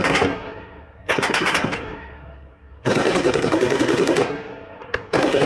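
Automatic gunfire in an armed clash: about five rapid bursts, the longest lasting about a second and a half near the middle, with a single shot just before the last burst. Each burst trails off in echo.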